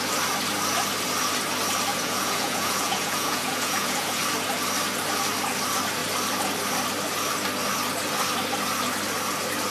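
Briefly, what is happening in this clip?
Reef aquarium's water circulation running: a steady wash of trickling, splashing water, with a faint steady hum from the pumps underneath.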